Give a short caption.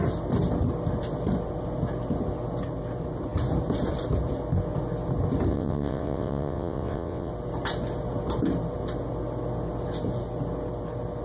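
Kittens scampering and tussling on a hard floor and bath mat: scattered light thumps, scuffs and knocks.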